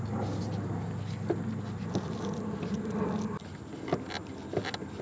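Scattered light clicks and rattles of hand tools loosening a worm-gear hose clamp and working the diesel fuel hose off its fitting. Under them runs a steady low hum that stops about three and a half seconds in.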